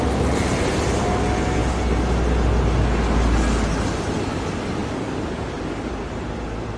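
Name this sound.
train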